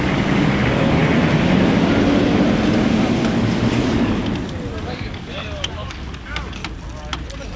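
Military Humvee's diesel engine running as it drives past at close range and pulls away over gravel, with a dense rumble of engine and tyres. The engine sound ends about four and a half seconds in.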